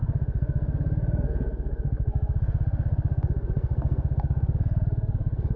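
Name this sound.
motorcycle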